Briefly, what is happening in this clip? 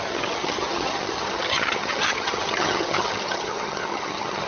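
Sea water washing against a rocky shore, a steady hiss of surf with scattered sharp clicks and knocks on top.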